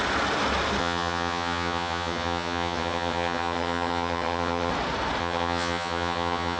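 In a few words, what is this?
car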